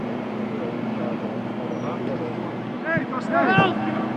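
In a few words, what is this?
shouting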